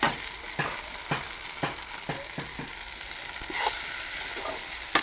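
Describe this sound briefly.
Nimona paste of ground green peas sizzling as it fries in hot oil in a metal wok, with a steady hiss. A perforated metal spatula stirs it, clinking and scraping against the pan now and then.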